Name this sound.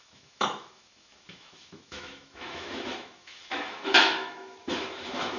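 knocking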